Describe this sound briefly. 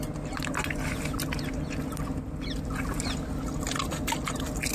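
Scattered, irregular sharp clicks and crunches over a faint steady low hum.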